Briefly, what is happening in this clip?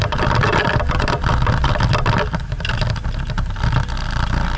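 Off-road 4x4's engine running at low revs in the cabin.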